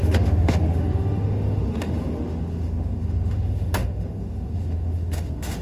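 Steady low rumble, with a few sharp clicks and knocks scattered through it.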